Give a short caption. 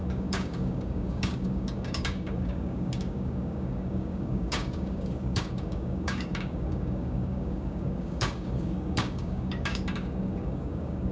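Ball-peen hammer striking a glowing steel end in scattered blows, some single and some in quick pairs or threes.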